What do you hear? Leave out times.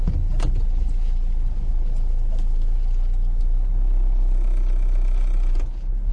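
Car driving slowly on a gravel road, heard from inside the cabin: a steady low engine and road rumble, with a few brief knocks.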